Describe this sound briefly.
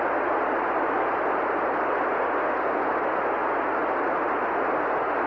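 Apollo air-to-ground radio loop: a low hum.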